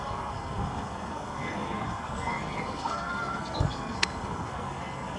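Outdoor pitch-side ambience: distant voices and birds chirping over a steady low rumble, with one sharp click about four seconds in.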